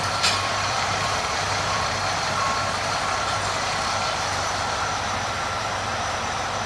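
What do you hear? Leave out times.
Diesel engines of heavy tracked sideboom tractors running steadily under load.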